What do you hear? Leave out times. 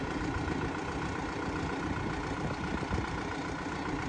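A few knocks.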